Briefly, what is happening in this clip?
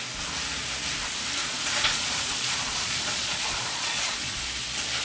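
Oil sizzling in a wok as mashed boiled potato is stirred and broken up with a metal spatula.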